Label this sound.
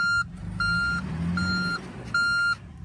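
SUV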